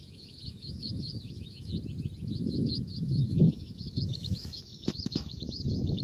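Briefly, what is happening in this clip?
Fast, continuous high-pitched chirping with low rumbling gusts of wind on the microphone.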